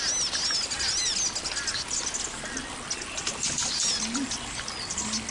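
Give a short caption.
Wild forest birds calling, a busy run of short, high, repeated chirps, with a couple of brief louder flurries that fit wings fluttering and splashing as small birds bathe in a shallow pool.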